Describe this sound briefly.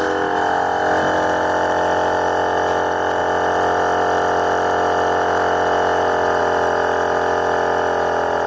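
Portable 12V twin-cylinder electric air compressor running steadily under load as it inflates a car tyre, its pitch and level holding even.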